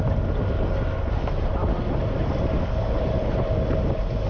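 4WD vehicle driving on a dirt road: steady engine and tyre noise with a low drone that never lets up.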